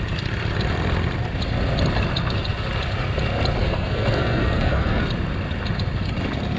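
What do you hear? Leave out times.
Off-road enduro dirt bike engine running steadily while being ridden.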